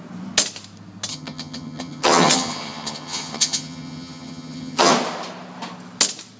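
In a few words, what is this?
rifle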